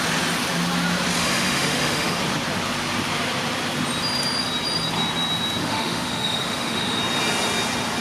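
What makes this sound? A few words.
road traffic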